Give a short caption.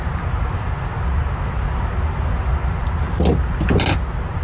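Screwdriver working the screw out of a Mercury two-stroke outboard's poppet valve assembly, with faint small metal clicks.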